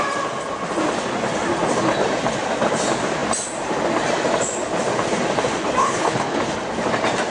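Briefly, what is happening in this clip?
CSX Tropicana juice train's refrigerated boxcars rolling past close by: steady wheel rumble and clatter over the rail joints, with brief high wheel squeals a few times.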